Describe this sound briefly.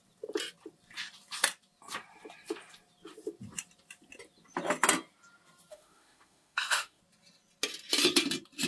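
A metal spoon clinking and scraping in a small metal bowl, with pots and kitchen things knocked and set down: a string of irregular clinks and knocks over a faint steady hum.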